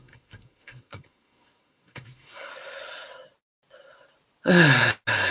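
A man sighs about four and a half seconds in, a voiced sound falling in pitch that trails into a breathy exhale. A few faint clicks come near the start.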